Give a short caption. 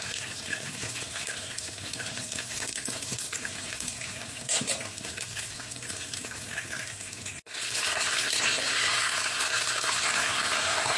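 Belyashi (meat-filled yeast-dough pies) frying in hot vegetable oil in a skillet, the oil sizzling steadily.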